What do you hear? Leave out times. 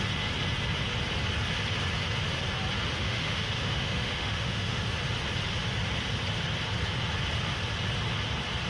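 A Case IH 8250 combine harvesting corn, with a tractor pulling a grain cart alongside: a steady, loud drone of heavy diesel engines.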